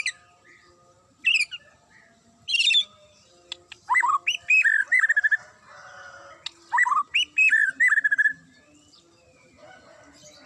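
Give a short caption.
White-rumped shama (murai batu) singing in bursts of sharp, clear whistled phrases: quick rising whistles and rapid runs of notes.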